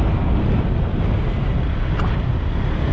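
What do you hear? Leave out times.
Steady wind rushing over the microphone of a moving motorbike, with its engine and road noise underneath.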